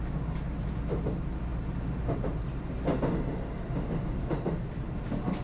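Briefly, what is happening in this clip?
Electric commuter train running on the Tōkaidō Main Line, heard from inside the car: a steady low rumble of wheels on rail, with irregular clacks and knocks from the wheels passing over rail joints.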